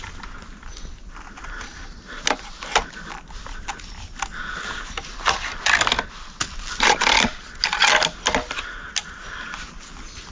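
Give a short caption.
Footsteps through dry leaf litter.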